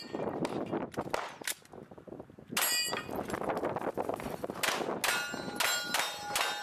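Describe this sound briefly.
Rapid 9mm pistol shots, each answered by the clang of a steel target plate ringing after the hit.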